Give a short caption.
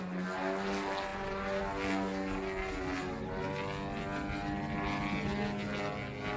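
ZDZ 97cc two-stroke petrol engine with an RE3 tuned pipe, driving the propeller of a large-scale Extra 330LX aerobatic model plane in flight. It runs steadily.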